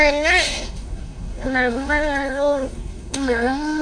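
A child's voice drawing out long, wavering sung or wailed notes in three phrases of about a second each, over a steady low hum.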